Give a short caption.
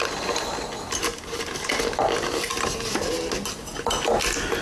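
A stiff packaging insert being pried and rattled loose inside a ceramic soup mug, with irregular knocks, clicks and scraping against the mug. The insert is held in with hot glue.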